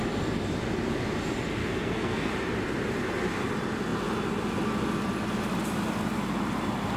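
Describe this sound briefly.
Fendt 942 Vario tractor engine running steadily as it hauls a loaded silage trailer across a stubble field.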